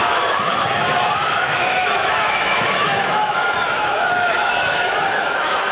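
Basketball being dribbled on a gym floor during a game, with voices of players and spectators calling out throughout.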